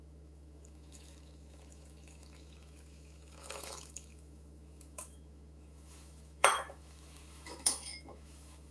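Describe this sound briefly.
Kitchen bowls and utensils: stainless steel and glass mixing bowls knocked and set down.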